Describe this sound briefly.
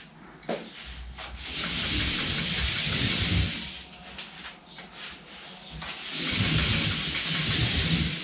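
Paint roller on an extension pole rolling thick wall paint up and down a wall.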